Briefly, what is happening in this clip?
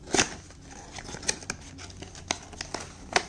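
Cardboard earbud box being handled and opened by hand: its sleeve and lid sliding, scraping and snapping.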